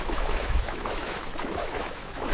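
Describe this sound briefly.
Wading steps splashing through knee-deep floodwater, a splash with each stride, over a steady low rumble.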